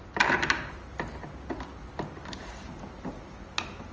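Plastic clicks and knocks as a plastic filter spanner is handled against the ribbed plastic housing caps of an RO purifier's filter cartridges. There is one louder, longer rub about half a second in, then scattered single clicks.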